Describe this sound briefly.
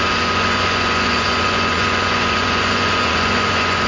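Milling machine running steadily.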